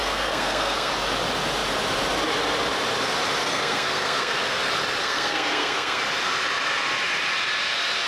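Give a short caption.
A CNC wood router's machinery running with a steady, loud hiss and a faint whine, with no cutting strokes or impacts.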